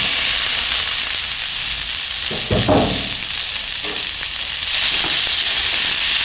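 Shredded cabbage frying in coconut oil in a non-stick frying pan, with a steady sizzle that gets louder in the last couple of seconds as a spatula stirs it. There is one brief, louder low knock about three seconds in.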